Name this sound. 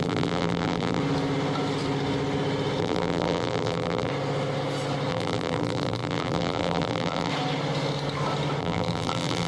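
diesel locomotive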